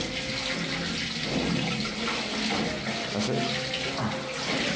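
Water poured from a bucket into an open PVC drain pipe, splashing and running down inside the pipe with a steady rushing sound. The drain line is being filled with water for a leak test.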